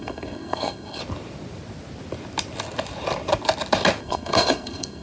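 Plastic blister packaging of a Bakugan toy being handled and opened: a run of small clicks and crinkles starting about halfway through, with two sharper snaps near the end.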